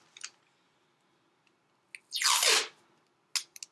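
Masking tape ripped off the roll in one short, loud rip a little over halfway through, sliding lower in pitch as it goes, with a few faint clicks before and after.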